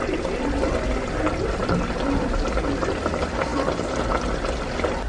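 Hot rib and cassava broth being poured out to serve: a steady liquid pour that stops abruptly near the end.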